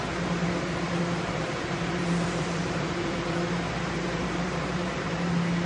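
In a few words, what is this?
subway train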